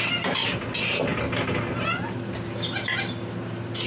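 Metal spatula scraping and clacking against a wok, scooping fried rice out to serve it: a series of uneven scrapes and knocks with a few short squeaks.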